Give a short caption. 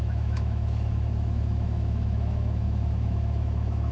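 Cessna 172's piston engine and propeller at low taxi power, a steady drone heard inside the cabin.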